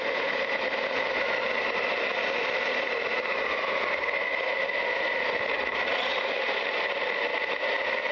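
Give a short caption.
Traxxas UDR RC truck driving, heard from a camera mounted on it: its brushless electric motor and drivetrain whine steadily over tyre and road noise, with a constant high-pitched tone throughout and middle tones that shift slightly with speed.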